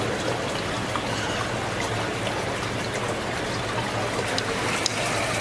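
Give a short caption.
Water spraying and streaming down over a touchscreen terminal inside a clear acrylic enclosure, splashing and trickling steadily into the basin below.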